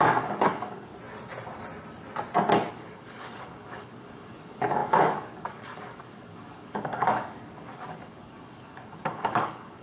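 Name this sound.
dishes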